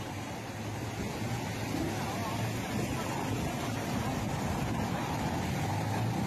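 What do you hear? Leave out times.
Cars and scooters driving through street floodwater: a steady wash of water and tyres with engine hum.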